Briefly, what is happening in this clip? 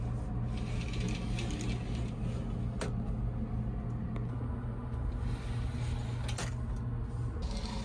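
Steady hum of a train standing at a station, heard inside its compartment, with two sharp clicks and stretches of hiss.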